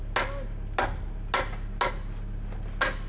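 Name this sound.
hammer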